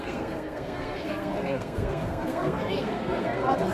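Crowd chatter: many people talking at once, with no one voice standing out.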